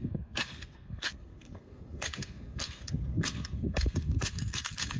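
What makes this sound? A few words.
airsoft pistol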